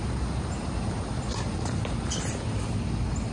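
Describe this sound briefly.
Tennis ball struck by rackets and bouncing on the court during a rally.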